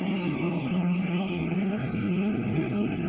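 Steady low mechanical hum with a faint high hiss, unchanging throughout.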